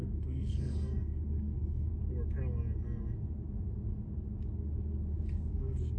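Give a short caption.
Car driving along a paved road, heard from inside the cabin: a steady low road and engine rumble, with scattered faint clicks and bursts of hiss.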